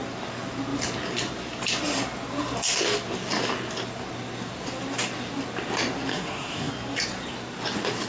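Close-up eating sounds of pani puri: a cluster of sharp crunching clicks about three seconds in as a crisp puri shell is bitten, then scattered soft mouth clicks while chewing, with another short group of clicks near the end.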